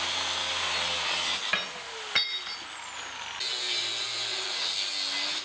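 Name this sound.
angle grinder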